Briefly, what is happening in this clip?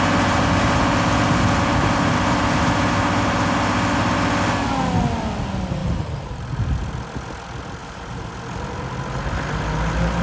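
Massey Ferguson 3545 tractor's diesel engine running while the tractor is driven.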